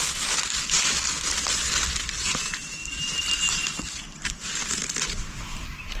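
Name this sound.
leaf litter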